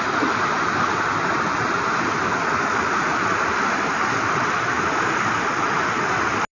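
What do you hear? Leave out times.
River rapids.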